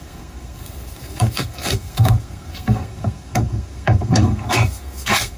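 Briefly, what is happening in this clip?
Hands pulling masking tape and rubbing a paper template flat on a painted wooden chest lid.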